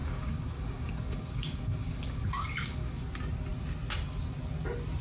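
Lemon squeezed by hand over the stuffing mixture: faint squishing and a few separate drips of juice, about one a second, over a low steady hum.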